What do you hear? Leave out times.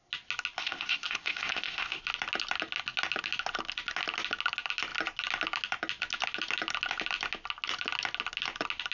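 Steady, continuous typing on a Freebird 75 custom mechanical keyboard with lubed Aflion Pink Robin switches in an aluminum plate and NicePBT keycaps.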